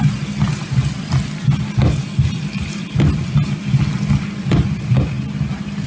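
Chopped green onions and onion frying in oil in a small non-stick pan, sizzling faintly as a red silicone spatula stirs them. The spatula knocks and scrapes against the pan about six times.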